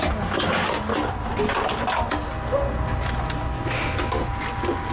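Container-deposit reverse vending machine running with a steady hum, with a string of clinks and knocks from cans and bottles being handled or fed into it over the first two seconds or so.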